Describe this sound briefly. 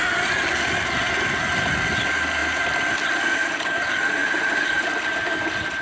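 Radio-controlled model Pegaso truck's motor whining steadily as the truck drives off.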